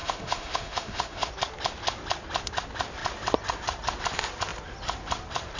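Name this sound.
airsoft gun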